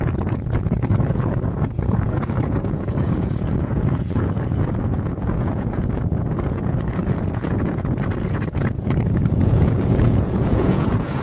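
Wind buffeting the microphone on a moving motorcycle: a steady, loud rushing noise that swells a little near the end.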